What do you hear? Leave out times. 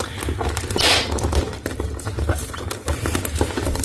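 Wood fire crackling in a wood stove as kindling and split logs catch, with irregular small snaps and a few loud pops.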